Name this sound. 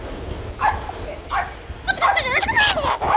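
baby laughing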